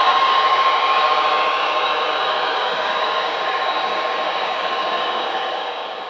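HO-scale model freight cars rolling past on the track: a steady rolling rush of wheels on rail with a thin steady whine, growing quieter about five and a half seconds in.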